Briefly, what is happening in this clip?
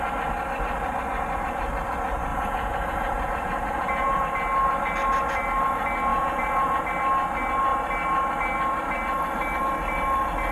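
Simulated EMD F7 diesel locomotive sound from an HO-scale model's Soundtraxx sound decoder: the engine drones steadily.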